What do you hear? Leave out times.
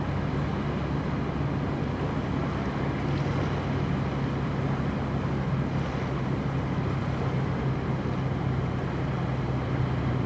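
Low, steady engine drone of a passing container ship, with wind noise on the microphone.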